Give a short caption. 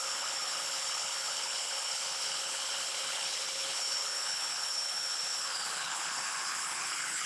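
Festool Domino joiner running with its dust extractor, a steady high motor whine over the rush of suction.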